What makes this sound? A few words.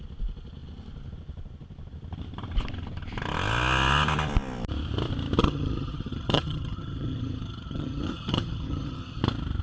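motorcycle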